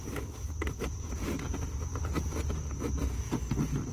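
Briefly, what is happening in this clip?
Scattered clicks and rustles of a dash cam's power cord being worked by hand under plastic door-sill trim, over a steady high-pitched insect drone.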